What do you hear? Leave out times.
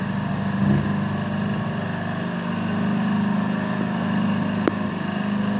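Volvo TL11 4x4 truck's engine running steadily, getting a little louder as the truck draws near.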